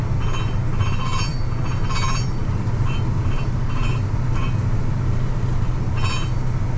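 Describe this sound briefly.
Large farm tractor's diesel engine running steadily under load, with light rattling now and then.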